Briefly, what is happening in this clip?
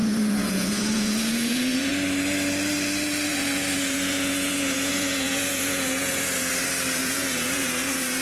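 Super stock diesel pulling truck's turbocharged engine at full throttle, hauling the sled under load.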